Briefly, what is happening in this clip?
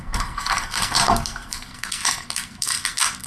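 Plastic wrapping on a trading-card box crinkling and tearing as it is opened by hand, in quick irregular crackles.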